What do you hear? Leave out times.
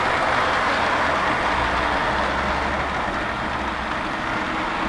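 Model railway pannier tank locomotive and coaches running on the track.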